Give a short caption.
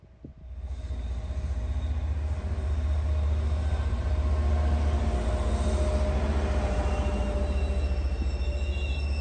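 MBTA diesel-hauled commuter train with bi-level coaches passing close by.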